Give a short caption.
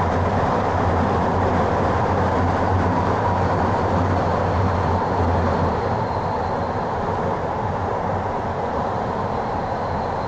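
Kyoto Municipal Subway Series 50 train running in the tunnel, heard from inside a passenger car: a steady rumble of wheels on rail with a low drone.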